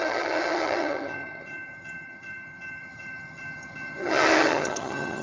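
Approaching passenger train's locomotive horn sounding for a grade crossing: one long blast near the start and a shorter one near the end. Behind it the crossing's warning bell rings steadily.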